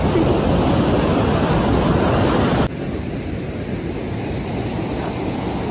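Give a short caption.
Sea surf breaking and washing up the sand, with wind buffeting the microphone in low gusts.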